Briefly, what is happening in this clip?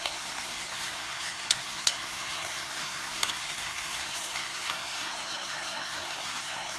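Chicken pieces and vegetables sizzling steadily in a pan of sauce. About ten sharp clicks are scattered through it as a utensil knocks against the pan during stirring.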